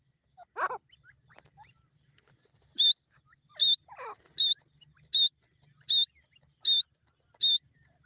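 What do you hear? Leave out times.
Young grey francolins calling: a few short, falling calls.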